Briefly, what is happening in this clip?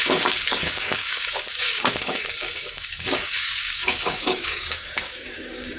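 Sliced ivy gourd frying and sizzling in a little oil in a pan, stirred with a wooden spatula that makes frequent short scrapes and clicks against the pan.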